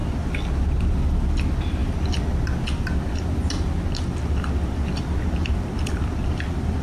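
Close-miked chewing of a mouthful of instant curry noodles, with many short, irregular wet mouth clicks over a steady low hum.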